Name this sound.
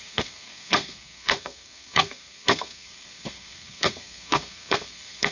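knife chopping wood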